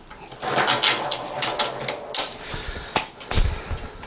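Small metal printer-bed parts (springs and screws) being handled and fitted: a short rustle about a second in, then a few sharp clicks and a duller knock near the end.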